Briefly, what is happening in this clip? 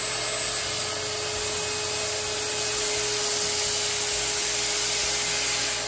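Shop vac running.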